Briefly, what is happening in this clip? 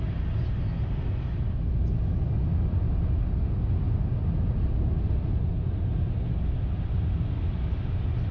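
Steady low rumble and rolling noise of a TGV Duplex high-speed train running at speed on the high-speed line, heard from inside the passenger cabin.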